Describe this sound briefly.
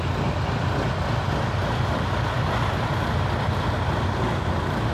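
Steady motor-vehicle noise with a low rumble, typical of a diesel coach bus's engine running nearby.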